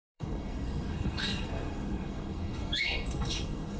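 Short rising bird chirps from caged birds: one about one and a half seconds in, then a louder cluster of three or four around three seconds, over a low steady background rumble.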